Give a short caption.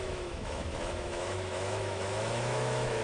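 Hyundai HD65 truck's turbocharged four-cylinder diesel engine running loudly with the cab tilted open.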